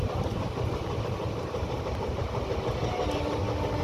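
Moving passenger train heard from an open coach door: the steady rumble of the coach running over the track. About three seconds in, a steady droning tone with several pitches joins it.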